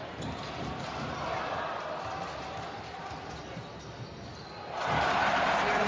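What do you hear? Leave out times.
Basketball dribbled on a hardwood court, repeated bounces over arena crowd noise.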